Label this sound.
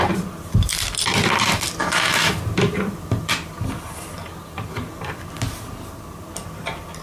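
plastic toy pieces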